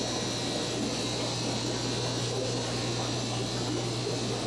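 Steady fish-room background: a low electrical hum with the even bubbling and water noise of air-driven sponge filters in the aquarium tanks.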